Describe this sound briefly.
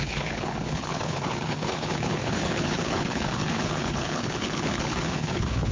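TAIHO optical color sorter running with a steady mechanical hum and air hiss.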